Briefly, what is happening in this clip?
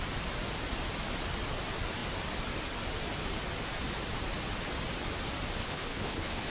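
Loud, steady static-like hiss, even and unchanging, with no other sound in it.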